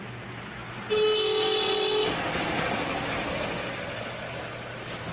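A vehicle horn sounds once, a steady blast of just over a second, and the noise of the vehicle fades away over the next few seconds.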